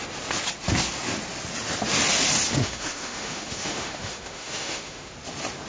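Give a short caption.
Handling noises.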